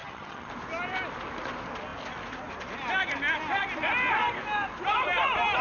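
A softball bat hits the pitched ball once, a short sharp crack right at the start. Several people's voices follow, calling out from about halfway through.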